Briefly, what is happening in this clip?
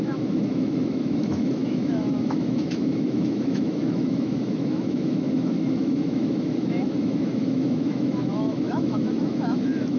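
Steady cabin roar of a Boeing 737-800 in flight, heard from a window seat over the wing: the hum of its CFM56 turbofans and the rush of air over the fuselage, unchanging throughout.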